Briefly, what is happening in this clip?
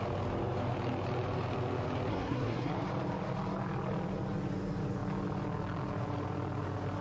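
Helicopter flying overhead, its rotor and engine loud and steady, starting abruptly a moment in; the pitch dips and recovers slightly now and then as it moves.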